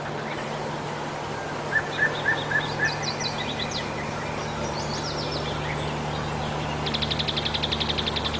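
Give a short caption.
Several songbirds singing.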